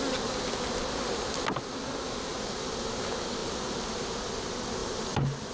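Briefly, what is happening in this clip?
Honeybees buzzing in a steady hum around an opened hive, with several sharp wooden knocks from frames and hive boxes being handled.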